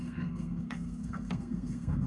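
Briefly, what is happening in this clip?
A refuse truck's engine running steadily outside, heard as a low hum through a closed window. Scattered light clicks and taps from the blind slats against the phone.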